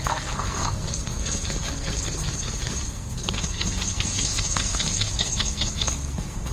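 Reed and grass leaves rustling and crackling against a ghillie suit and rifle as a player pushes slowly through tall riverbank vegetation, with the crackling densest from about halfway on. A low steady rumble runs underneath.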